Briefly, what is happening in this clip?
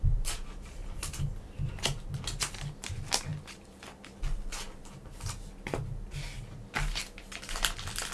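Plastic trading-card pack wrapper crinkling and tearing as a Panini Mosaic soccer pack is handled and opened: an irregular run of small crackles and clicks.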